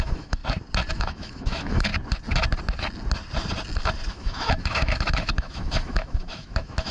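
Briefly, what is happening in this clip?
Skis scraping and chattering over firm, chopped-up snow on a run: a dense, irregular stream of clatters and scrapes.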